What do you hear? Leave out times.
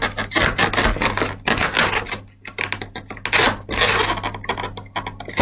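260Q latex modelling balloon being twisted and worked by hand, the rubber squeaking and rubbing in short irregular spells with brief pauses.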